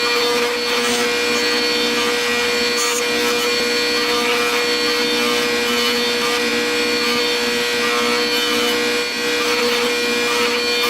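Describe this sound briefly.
Electric bench motor running with a steady hum, spinning a soft carding wheel that brushes loose rust off rust-blued steel parts held against it.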